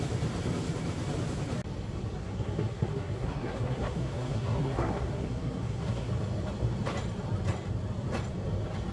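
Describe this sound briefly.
Geared Shay steam locomotives working hard as they shove a train up a steep mountain grade: a loud, steady rumble with hissing steam and the clatter of wheels on rail.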